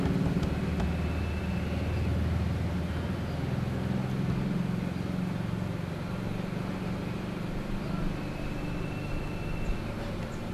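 A steady low engine rumble, like a motor vehicle running nearby, with uneven louder bumps in the last few seconds.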